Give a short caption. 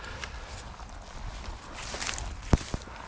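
Water sloshing and splashing at the river's edge around a landing net, with scattered knocks and rustles from handling close to the microphone.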